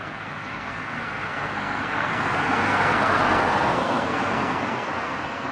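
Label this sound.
car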